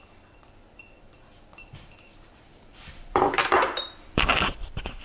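Metal spoon clinking and clattering against small glass jars and dishes: a few faint clinks at first, then a louder clatter about three seconds in and a sharp knock as the spoon is set down.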